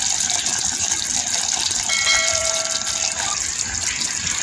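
Fish simmering in liquid in a clay pot: a steady watery hiss with fine bubbling crackle. About two seconds in, a clear ringing tone sounds for about a second and a half.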